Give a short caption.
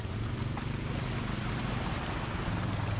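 Small automatic ATV engine running steadily as the quad pulls off at low speed under light throttle, with a steady rushing noise over it.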